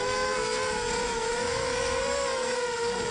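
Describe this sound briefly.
Brushless motors and propellers of a Wasp 280 FPV quadcopter, heard close from its onboard camera: silent on the ground.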